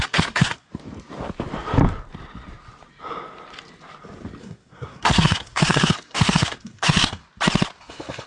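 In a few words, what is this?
airsoft gun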